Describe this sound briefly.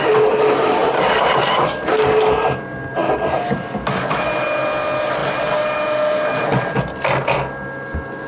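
Primera Impressa IP60 inkjet photo printer printing a photo strip: its motors whir and rattle as the paper feeds through.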